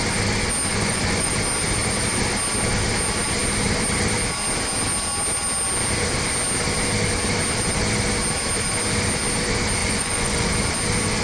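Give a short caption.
Detroit Diesel Series 60 inline-six turbo diesel running at full throttle and full load on an engine dynamometer, held steady near 2,075 rpm at about 600 hp. Loud, even engine noise with steady high-pitched whines over it.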